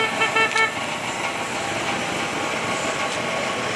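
A horn gives a rapid run of short, high toots in the first second, over steady outdoor background noise.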